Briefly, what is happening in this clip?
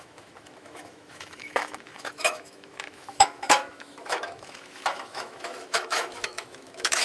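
Hand-tool and sheet-metal work on the front end of a Massey-Harris 30 tractor: scattered knocks, clanks and scrapes as the grille and hood are unbolted and worked loose.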